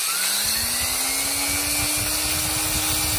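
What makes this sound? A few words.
rotary tool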